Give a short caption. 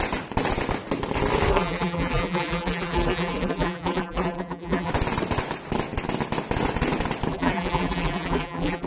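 A long string of firecrackers going off on the road.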